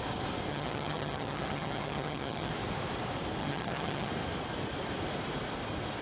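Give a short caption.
Steady wind rush on an action camera's microphone mixed with the hum of road-bike tyres rolling on asphalt, riding at speed.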